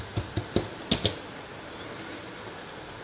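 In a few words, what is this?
dough handling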